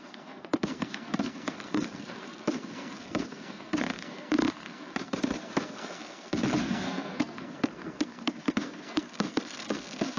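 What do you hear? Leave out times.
Fireworks going off in rapid succession: a dense run of sharp bangs and pops from aerial bursts.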